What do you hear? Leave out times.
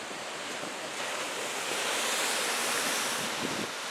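Ocean surf from a big typhoon swell, waves breaking and washing over rocks, with wind buffeting the microphone.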